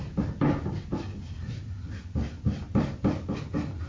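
A light abrasive pad scrubbing over silver leaf on a painted wood surface in short, uneven strokes. The loudest stroke comes about half a second in.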